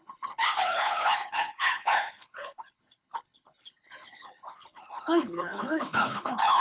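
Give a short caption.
Chickens clucking and a rooster crowing.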